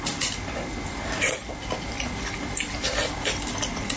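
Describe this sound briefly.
Close-miked chewing and lip-smacking of braised carp, many irregular wet clicks over a steady low hum.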